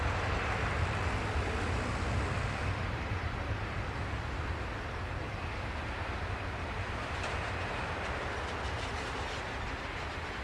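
Four-engined Airbus A340-300's CFM56 jet engines running with a steady roar as the airliner rolls along the runway, the noise slowly fading as it moves away.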